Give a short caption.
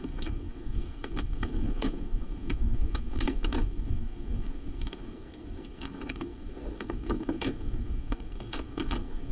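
A string of sharp, irregular clicks and knocks from hands working a hard-shell rooftop tent and an aluminium ute canopy, with a low steady rumble of wind on the microphone underneath.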